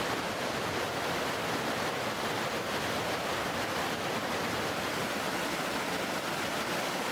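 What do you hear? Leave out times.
Mountain stream rushing over rocks: a loud, steady rush of water.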